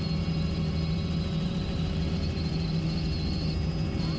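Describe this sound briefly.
Helicopter in flight, heard from inside the cabin: a steady loud drone of engine and rotor with a thin high whine that drifts slowly up in pitch.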